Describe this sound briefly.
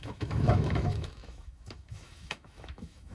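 A sofa bed's pull-out base rolling out on its casters over a wooden floor.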